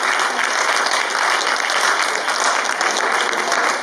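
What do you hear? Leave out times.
Audience applause: many hands clapping steadily.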